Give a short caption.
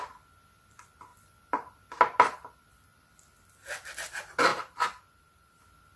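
Chef's knife cutting and tapping on a plastic cutting board as the suckers are trimmed off squid tentacles.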